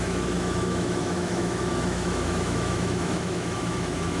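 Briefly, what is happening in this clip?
Automated people-mover train running through a concrete tunnel.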